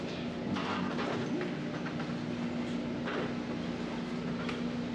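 Steady machine hum with a few scattered clicks and knocks.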